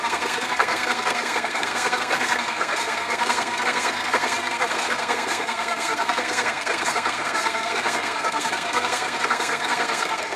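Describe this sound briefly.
A 1.5 hp Sattley hit-and-miss engine being spun over by a tractor's V-belt in an attempt to start it, together with the tractor engine driving it.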